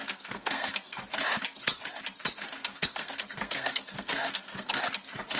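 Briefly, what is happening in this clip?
1911 Langwill Bros 5 HP single-cylinder stationary engine, thought to be a rebadged early Lister L type, running with a rapid, even mechanical clatter.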